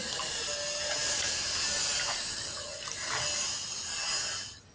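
Eating at a table: chewing, with a few light clicks of a spoon and fork against a plate, over a steady hiss that cuts off suddenly near the end.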